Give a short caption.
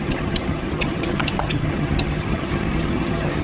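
Chopsticks clicking and tapping against fried pork ribs and the serving platter as pieces are picked up.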